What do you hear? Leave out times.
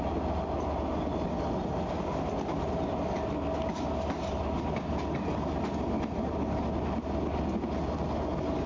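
Class 67 diesel locomotive running at speed, heard from a coach window right beside it: a steady engine hum with a steady whine over it, and the clatter of wheels on the rails.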